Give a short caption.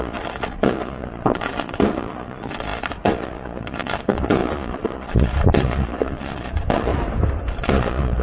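Fireworks.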